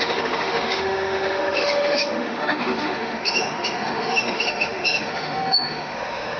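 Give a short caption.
Kubota KX91-2 mini excavator's diesel engine running steadily under work, with metallic clanking and squealing from the machine as it moves and pushes gravel.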